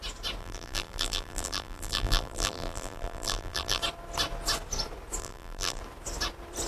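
Sparrows chirping at a nest box: many short, high chirps in quick succession, getting busier after about a second.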